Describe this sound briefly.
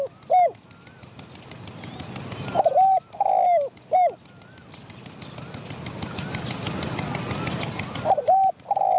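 Spotted dove cooing.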